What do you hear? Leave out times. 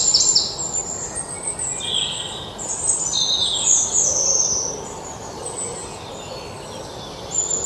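Birds chirping and trilling over a faint steady hiss.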